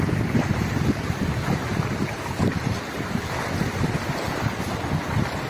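Steady rushing of brown floodwater flowing fast over paved ground, mixed with wind buffeting the phone's microphone in an uneven low rumble.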